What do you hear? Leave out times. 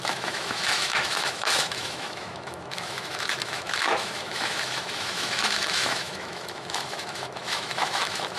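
Plastic parcel wrapping and bubble wrap crinkling and rustling as it is handled and pulled open.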